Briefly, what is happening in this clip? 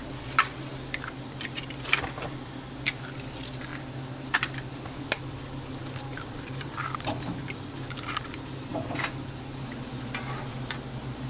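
Fresh eggs cracked by hand one after another into a plastic mixing bowl: repeated sharp shell cracks with wet squishing as the whites slide out.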